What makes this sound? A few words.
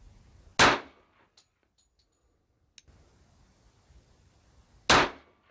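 pistol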